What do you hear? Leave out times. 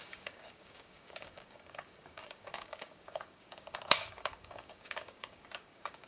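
Irregular small plastic clicks and taps as a screwdriver prises at the glued-on top jaw of a 1992 Playskool Teddy Ruxpin's plastic head.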